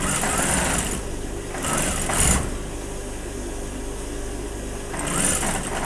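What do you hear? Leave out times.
Industrial single-needle sewing machine topstitching a seam in cotton fabric.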